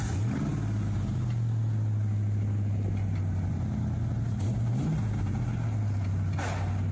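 Ford Ranger's swapped-in 5.0 V8 idling steadily, with a short blip of the throttle about five seconds in.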